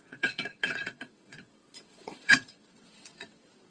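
Metal mounting plate clinking against the steel bolts and washers on the pier as its slots are worked onto them: a quick run of clinks in the first second, one sharp louder clink about two and a half seconds in, then a few lighter ticks.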